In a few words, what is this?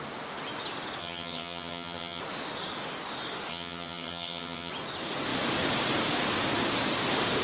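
waterfall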